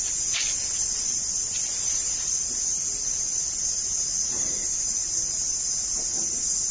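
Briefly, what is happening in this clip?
Crickets chirping in a steady, high-pitched night chorus.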